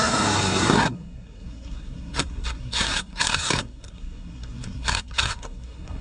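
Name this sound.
power drill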